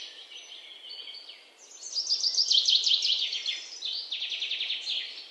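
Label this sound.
bird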